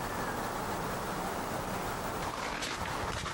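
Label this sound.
wind noise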